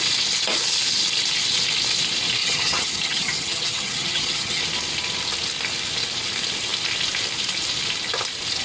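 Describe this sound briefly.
Meat sizzling in oil in a large aluminium wok.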